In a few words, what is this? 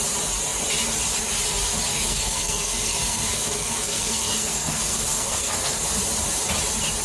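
hiss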